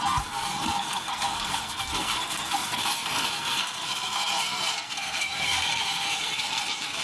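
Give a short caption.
Chain-and-rubber tread belts of a pedal-driven wheel-less bicycle scraping and rattling over pavement as it is ridden: a loud, harsh screech.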